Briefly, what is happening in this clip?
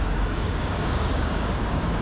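A vending machine's delivery mechanism clicking and knocking as a paper cup drops into the pickup tray, over a steady machine hum.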